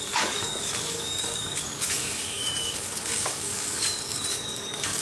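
Green beans sizzling on a hot ridged cast-iron grill pan as they char, with a couple of light clicks as a spatula turns them.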